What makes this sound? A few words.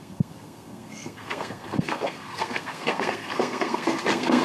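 water splashing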